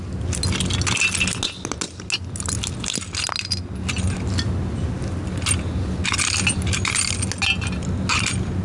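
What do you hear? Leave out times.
Combat boots stomping on and crushing a broken wall sconce: a rapid, irregular run of sharp crunches, cracks and clinks as the white shade fragments and brass lamp fittings are ground against concrete.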